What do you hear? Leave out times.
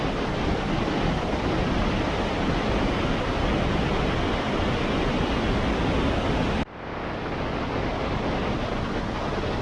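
Glacier-fed waterfall torrent rushing through a narrow rock gorge, a steady, dense roar of white water.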